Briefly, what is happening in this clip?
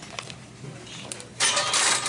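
Shopping cart rattling as it is pushed.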